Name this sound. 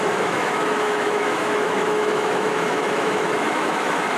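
vacuum cleaner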